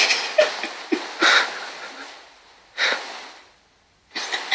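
Short, soft puffs of breath close to the microphone, about five of them at irregular gaps, the last one near the end being the loudest.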